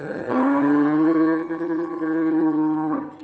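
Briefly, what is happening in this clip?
Buffalo calf bellowing.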